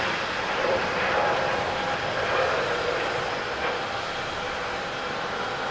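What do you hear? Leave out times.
Twin-engine jet airliner at takeoff thrust through its roll and climb-out: a loud rushing jet noise with a steady engine whine.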